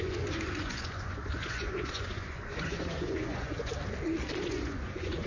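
Feral pigeons cooing over and over in low, wavering coos, with scattered light clicks.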